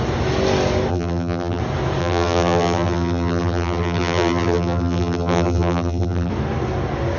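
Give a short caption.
Several dirt late model race cars' V8 engines running hard around a dirt oval.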